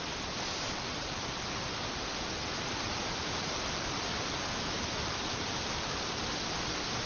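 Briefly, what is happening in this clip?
Wind blowing through birch leaves and field grass: a steady rushing rustle that slowly builds.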